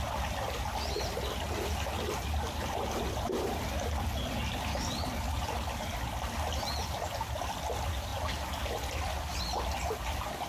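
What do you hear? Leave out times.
Small stream trickling and flowing steadily.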